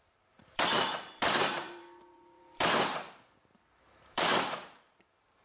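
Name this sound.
pistol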